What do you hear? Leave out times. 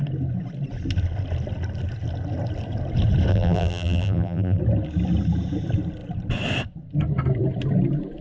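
Scuba diver's exhaled bubbles from the regulator, heard underwater: gurgling, rumbling bursts that come and go with each breath, three of them loud, with quieter stretches between.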